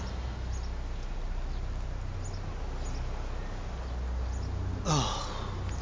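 A steady low drone with faint, scattered high chirps; about five seconds in, a short breathy sound falling in pitch, like a man's sigh or exhale.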